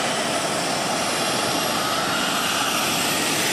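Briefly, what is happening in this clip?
JU-01 motorcycle turbine engine running steadily with a loud rushing noise and a thin high whine.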